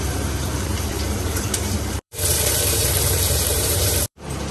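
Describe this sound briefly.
Food sizzling as it fries in an aluminium pressure cooker, heard as a steady hiss in edited pieces with abrupt cuts.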